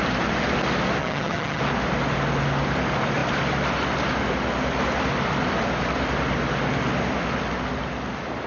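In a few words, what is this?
ship engine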